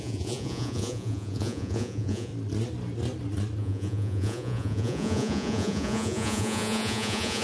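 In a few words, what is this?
car engine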